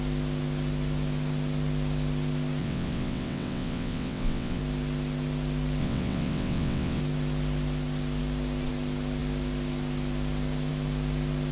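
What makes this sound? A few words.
mains hum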